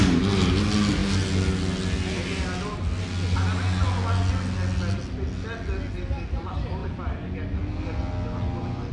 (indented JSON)
{
  "title": "Silverstone Circuit, Towcester, UK - british motorcycle grand prix 2019 ... moto three ... fp1 ...",
  "date": "2019-08-23 09:00:00",
  "description": "british motorcycle grand prix 2019 ... moto three ... free practice one ... inside maggotts ... some commentary ... lavalier mics clipped to bag ... background noise ... the disco in the entertainment zone ..?",
  "latitude": "52.07",
  "longitude": "-1.01",
  "altitude": "157",
  "timezone": "Europe/London"
}